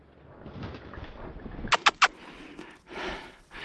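Rustling of dry scrub as a hunting dog pushes through the brush on a retrieve, with three sharp clicks in quick succession just before the midpoint.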